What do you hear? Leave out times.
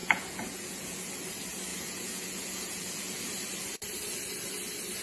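Shrimp sizzling in hot oil in a nonstick frying pan, a steady hiss.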